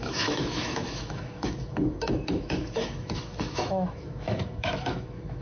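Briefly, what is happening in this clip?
A metal spoon stirring rice in a stainless steel pot, clinking and scraping against the pot's sides and bottom in a quick string of sharp knocks.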